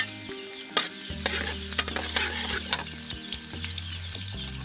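Minced garlic sizzling in hot oil in a metal wok, stirred with a metal spatula that scrapes and clicks against the pan many times; the garlic is being fried until fragrant.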